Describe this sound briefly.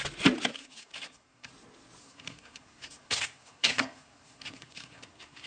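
Small steel roller chain and needle-nose pliers clicking and rattling as the chain is joined to small machined steel blocks by hand.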